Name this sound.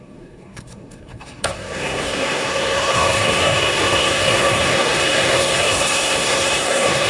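hand mixer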